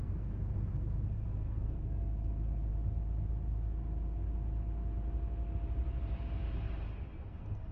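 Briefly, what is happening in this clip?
Volvo FH13 500 truck's 13-litre straight-six diesel, heard from inside the cab while driving.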